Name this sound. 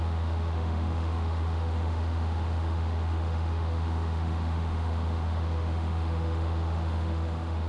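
light aircraft engine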